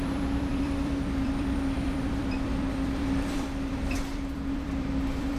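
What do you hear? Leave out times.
A 2004 Gillig Advantage transit bus heard from inside the cabin while under way: the engine and drivetrain run with a steady whine over road rumble.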